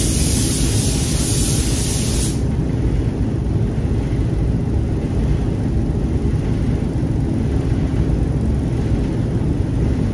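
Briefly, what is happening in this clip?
Tuba TH101AG paint spray gun hissing in separate bursts as its trigger is pulled to lay down base coat.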